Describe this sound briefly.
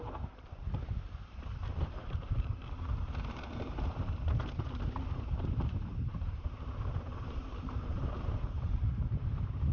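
Wind buffeting an action camera's microphone over the rumble and rattle of mountain bike tyres rolling fast down a dirt trail and over wooden plank features.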